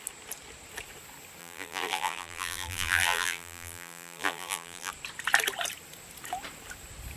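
A plastic cup dipped into a bucket of muscadine must and lifted out, the sugar-water sloshing and pouring back off it as the last of the yeast is rinsed out of the cup. The splashing comes in two bouts, about two seconds in and again about four and a half seconds in.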